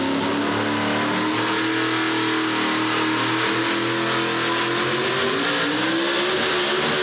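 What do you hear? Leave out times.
Modified 4x4 pulling truck's big-block engine at full throttle hauling a weight-transfer sled. The revs climb.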